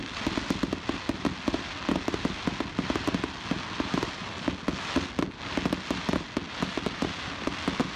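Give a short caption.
Fireworks display: a dense, continuous run of bangs and crackling from bursting shells.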